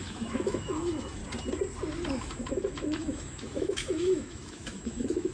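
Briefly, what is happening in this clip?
Domestic pigeons cooing.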